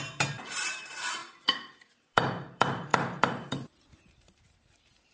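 Hammer striking coils of iron wire wound on a wooden dowel, against a brick floor, to shape them into rings: about ten sharp blows in two runs, stopping about four seconds in, followed by faint small clicks of the wire being handled.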